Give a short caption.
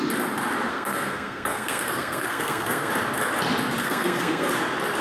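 Table tennis ball clicking off paddles and the table in quick rallies, with more ball clicks from other tables in the hall and voices in the background.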